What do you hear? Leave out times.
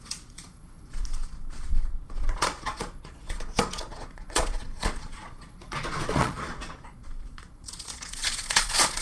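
Hockey card packs being torn open by hand from a hobby box: wrappers crinkling and ripping in irregular bursts, with short clicks and gaps between.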